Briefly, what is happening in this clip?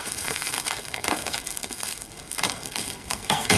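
Plastic packaging being handled and unwrapped.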